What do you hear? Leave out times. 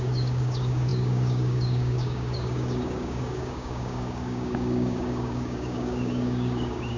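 A steady low engine hum.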